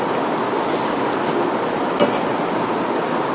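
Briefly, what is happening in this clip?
Gorgonzola melting in hot margarine in a non-stick frying pan, with a faint steady sizzle.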